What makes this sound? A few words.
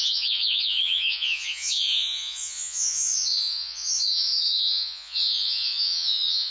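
bird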